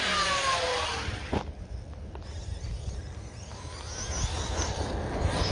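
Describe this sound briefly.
Arrma Outcast 6S RC monster truck's brushless electric motor whining in repeated bursts as the truck accelerates and lets off, the pitch gliding up and down, under a steady low wind rumble on the microphone.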